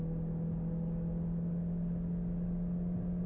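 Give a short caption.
Tuned VW Golf GTI Clubsport's hybrid-turbo 2.0-litre four-cylinder engine under sustained load, its steady drone climbing slowly in pitch as the car gathers speed.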